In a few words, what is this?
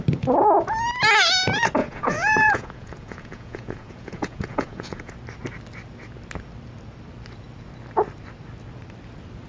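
kitten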